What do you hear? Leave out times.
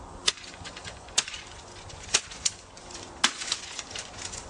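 A Ray Mears bushcraft axe chopping into wood: about a dozen sharp strikes at uneven intervals, some in quick pairs.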